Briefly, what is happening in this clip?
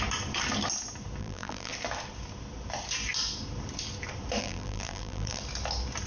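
Metal kitchen tongs clacking and scraping against a metal pan and tray as cooked crabs, shrimp and corn are picked up and moved, in irregular clicks with the odd crunch of shell.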